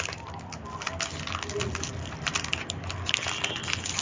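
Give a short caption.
Plastic packaging crinkling and crackling in a dense run of small clicks as fingers pick at and peel sellotape off a watch case.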